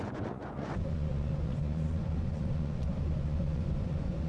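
Wind on the microphone, then from about a second in a steady low drone of a ferry's engines heard on the open deck, with a faint steady hum above it.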